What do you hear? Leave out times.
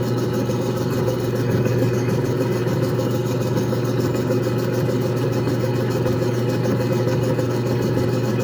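JFJ Easy Pro disc repair machine running a repair cycle: a steady, even motor hum.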